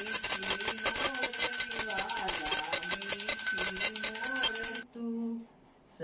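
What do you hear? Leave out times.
Small metal puja hand bell (ghanti) rung rapidly and continuously during aarti, over a voice singing.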